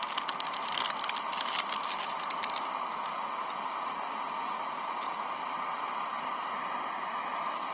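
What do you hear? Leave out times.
Canister camp stove burning with a steady roar under a pot of water at the boil, with light clicks and clinks as the pot and a steel mug are handled.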